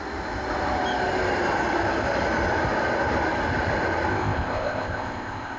Soundscapes > Urban
A Tram driving by at high speed in Hervanta/Hallila, Tampere. Some car traffic or wind may be heard in the background. The sound was recorded using a Samsung Galaxy A25 phone